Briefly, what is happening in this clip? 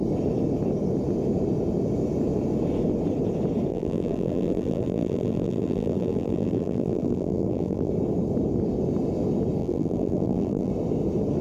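Homemade propane forge burner, built from pipe fittings, running steadily into a fire-brick forge: a loud, even rush of gas flame.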